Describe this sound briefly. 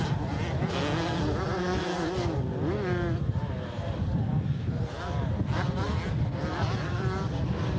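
A pack of 125cc two-stroke motocross bikes racing, many engines revving together with pitches rising and falling.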